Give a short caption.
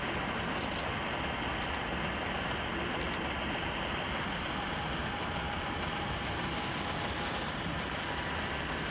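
Steady hum of urban road traffic.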